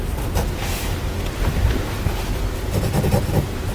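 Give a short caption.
Marker pen nib scratching across paper in many short, repeated strokes as rows of stripes are drawn.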